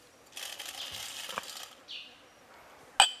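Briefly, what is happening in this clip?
Cut vegetable pieces clinking and knocking against a stainless steel tray.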